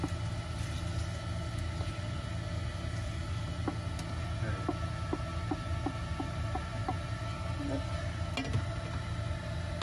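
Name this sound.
frying food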